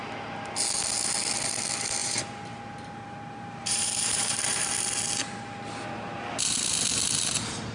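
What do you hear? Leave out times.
Arc welding on steel pipe.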